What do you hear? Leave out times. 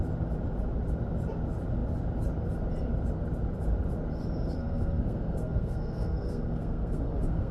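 Hands rubbing and massaging a dog's fur.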